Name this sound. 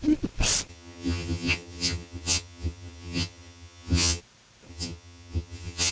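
clicks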